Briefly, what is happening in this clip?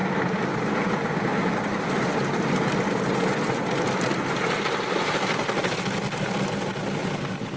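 Automatic car wash machine running and spraying water over the car, heard from inside the car: a steady mechanical hum under a wash of spraying water.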